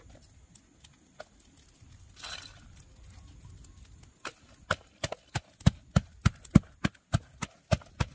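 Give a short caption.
Scattered sharp taps.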